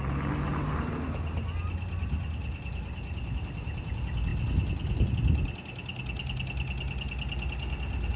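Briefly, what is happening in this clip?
Heavy truck's diesel engine running at low speed as the truck rolls slowly forward, a steady low drone.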